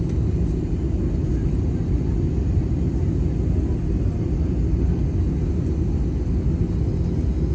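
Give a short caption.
Steady low rumble of a jet airliner's cabin noise in flight: the turbofan engines and the airflow past the fuselage.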